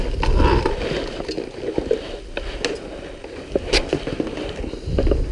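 Handling noise as an electrical cord is unwound and pulled free: rustling and low thumps, with scattered sharp clicks and knocks, the sharpest about three and a half seconds in.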